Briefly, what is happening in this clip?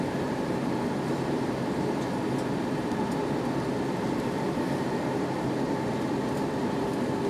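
Airbus A320-232 in flight, heard inside the cabin by the wing: a steady rush of air and the drone of its IAE V2500 turbofan, with a few faint steady engine tones held throughout.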